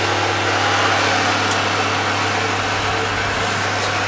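Steady hum of an electric fan oven running with its door open, a constant low drone under an even whooshing haze.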